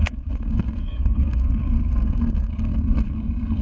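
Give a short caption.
Mountain bike riding over a dirt trail, heard from a camera on the bike or rider: a steady low rumble of tyres on the rough ground, with scattered sharp clicks and knocks as the bike jolts over bumps.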